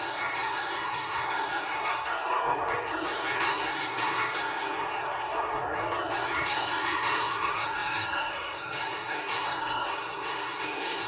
Carillon de l'abbatiale de St-Amand-les-Eaux - Abbatiale de St-Amand-les-Eaux
Abbatiale de St-Amand-les-Eaux
Maître carillonneur : Charles Dairay